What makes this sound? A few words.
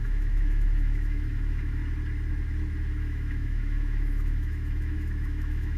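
outboard motor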